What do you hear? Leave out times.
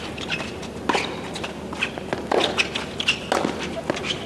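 Tennis rally on a hard court.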